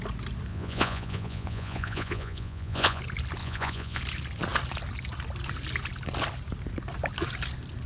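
Muddy water sloshing and trickling as a plastic bucket scoops it up to bail out a shallow pool, with scattered short splashes and knocks.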